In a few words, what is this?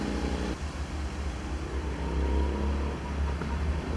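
go-kart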